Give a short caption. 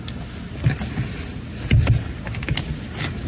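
A few faint clicks and knocks of metal parts being handled as gloved hands undo a helping-hand stand's alligator clip and lift a soldered wire out.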